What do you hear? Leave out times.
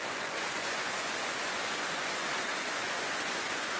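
Fighter jet engines running on a carrier flight deck.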